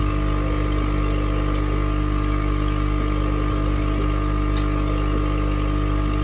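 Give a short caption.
Steady mechanical hum of running aquarium equipment, most likely the tank's filter pump.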